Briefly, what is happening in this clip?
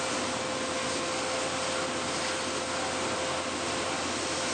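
Sewer vacuum truck running with its suction hose working at a sludge-filled floor drain pit: a loud, steady noise with a steady two-note hum.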